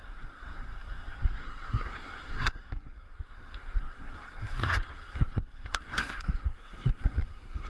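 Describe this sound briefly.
River water rushing, with low buffeting that comes and goes.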